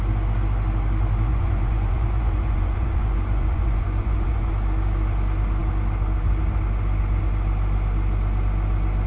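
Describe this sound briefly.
Terex RT 175 rough terrain crane's diesel engine idling steadily.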